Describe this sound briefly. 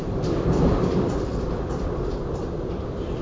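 Inside a SEPTA Regional Rail commuter car running along the line: a steady low rumble of wheels on rail and running gear.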